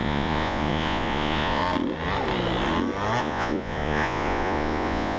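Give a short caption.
Dirt bike engine revving hard off-road, its pitch rising and falling again and again as the throttle is opened and closed, heard close up from the bike.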